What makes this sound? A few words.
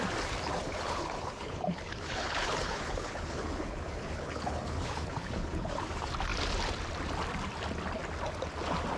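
waves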